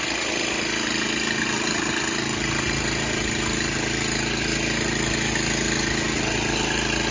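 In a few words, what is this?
irrigation mover engine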